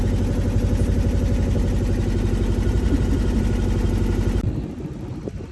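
The tender's engine running steadily at idle, a low, fast-pulsing hum. About three-quarters of the way through it cuts off abruptly and gives way to quieter wind noise on the microphone.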